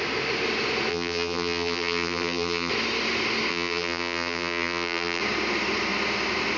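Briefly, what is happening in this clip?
Tracked JCB excavator's diesel engine running steadily under load as the machine drives down off a flatbed truck.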